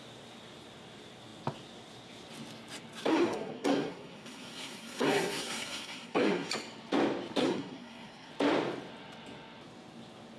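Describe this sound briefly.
Kitchen handling sounds at a steel prep counter as a salmon side is pin-boned and moved: scattered light clicks of tools.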